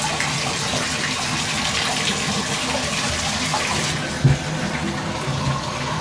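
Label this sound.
running water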